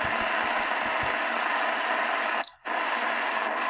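Shortwave static hissing from the speaker of a Realistic DX-380 portable radio, with faint taps of its keypad buttons in the first second. About two and a half seconds in, a short high beep sounds as 4845 kHz is entered, and the audio cuts out for a moment while the radio retunes, because it mutes on tuning. Then the static returns.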